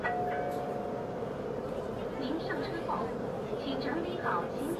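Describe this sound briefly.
Inside the passenger cabin of a CRH6A electric multiple unit pulling out of a station: steady running hum with passengers talking.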